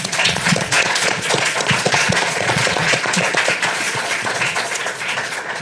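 Audience applauding: many hands clapping, starting suddenly and tapering off near the end.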